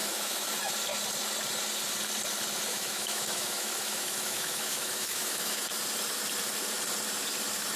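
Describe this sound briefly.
Water from a hose rushing and splashing steadily onto the turbine inside a homemade model hydroelectric generator, with a steady low hum underneath and a few faint ticks.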